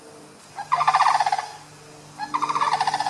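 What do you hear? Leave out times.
Sandhill cranes calling.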